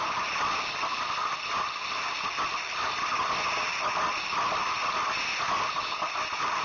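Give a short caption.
Strong wind and water rushing past a small Sunfish sailboat under sail: a loud, steady rushing noise with no breaks.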